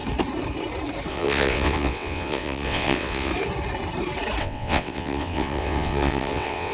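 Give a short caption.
Small dirt bike engine running and revving up and down over a dirt track, under heavy wind rumble on the handlebar-mounted microphone. A few short knocks come from bumps along the way.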